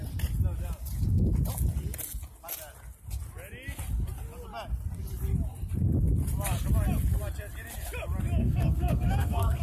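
Voices calling out across an open field, too far off for words to be made out, with wind rumbling on the microphone.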